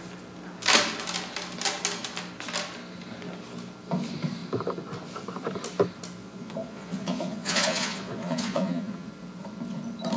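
Clicks, rattles and knocks of a boom microphone stand being positioned and its joints tightened, handled close to the microphone, in bursts near the start and again about two-thirds of the way in, over a steady low hum.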